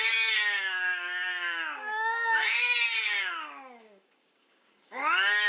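Two domestic cats yowling at each other in a standoff: long, wavering wails that rise and fall in pitch. Two wails come back to back, then after a pause of about a second another begins near the end.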